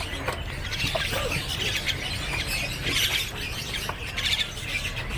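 Many caged small birds calling over one another: a dense, unbroken chorus of short high chirps and calls, with a few louder clusters in the second half.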